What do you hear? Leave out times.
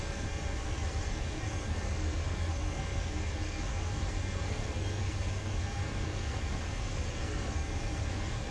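Steady cockpit noise in a Boeing 737-800 on the ground: a low rumble with constant hums, from its CFM56 engine running after start together with the air-conditioning and avionics fans.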